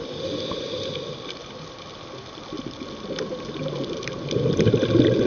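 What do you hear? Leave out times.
Scuba regulator breathing heard underwater.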